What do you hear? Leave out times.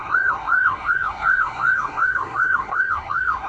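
Emergency vehicle siren in a fast yelp.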